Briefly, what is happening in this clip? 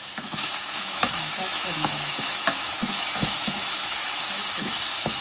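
Minced beef sizzling in olive oil in a frying pan, a steady hiss broken by a few sharp knocks against the pan.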